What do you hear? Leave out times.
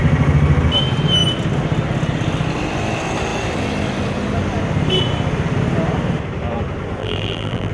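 Street traffic noise: vehicle engines running, with a few short horn toots and background voices.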